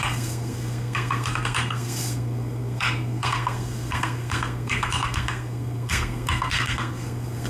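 Typing on a computer keyboard: quick runs of keystrokes with short pauses between them, over a low steady hum.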